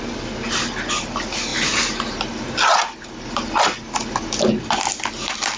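Plastic shrink-wrap being torn and crinkled off a sealed box of basketball trading cards, with two sharper rips about two and a half and three and a half seconds in.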